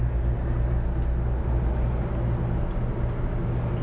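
Steady low machine hum with an even rushing noise over it, unchanging throughout.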